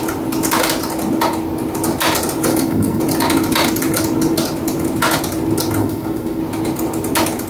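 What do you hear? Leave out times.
Laptop keyboard being typed on.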